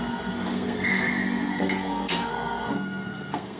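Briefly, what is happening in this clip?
Mindray BC-2600 hematology analyzer running its tubing test.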